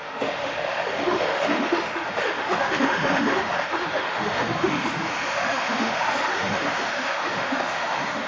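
Freight train cars rolling past on the rails: a steady rushing rattle of wheels and cars that swells about half a second in, heard through a security camera's microphone. No horn sounds.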